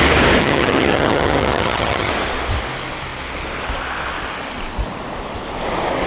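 Small sea waves breaking on a sand and shingle beach and washing up the shore. A wave breaks at the start and its wash fades over a few seconds, then the next one swells near the end.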